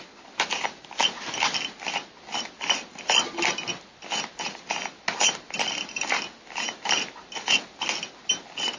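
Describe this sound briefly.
A stiff plastic 3x3 Rubik's cube being turned layer by layer.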